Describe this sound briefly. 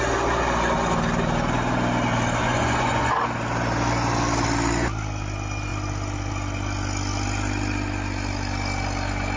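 Massey Ferguson 246 Dynatrack 4WD tractor's three-cylinder diesel engine running under load as it drags a sand-filled trolley through deep mud.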